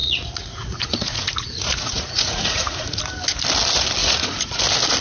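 Clear plastic food bag crinkling and rustling as it is handled, with scattered crackling clicks that get denser in the second half.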